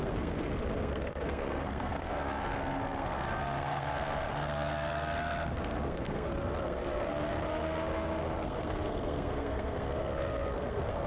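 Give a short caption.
Yamaha R1 inline-four engine under way.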